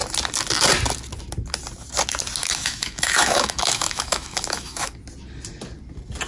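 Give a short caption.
Trading card pack wrappers being torn open and crinkled while cards are handled.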